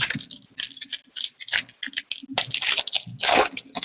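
Trading cards handled on a table: irregular crisp rustling, scraping and clicking as cards are picked up, slid and shuffled, busiest near the end.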